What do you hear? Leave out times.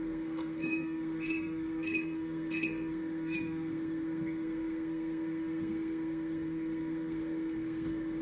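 A quail chick peeping from the hatching egg.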